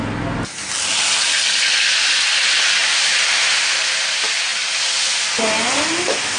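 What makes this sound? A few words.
frying food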